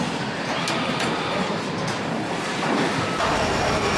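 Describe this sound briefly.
Engine assembly line floor noise: a steady machinery hum with scattered metallic clicks and clanks.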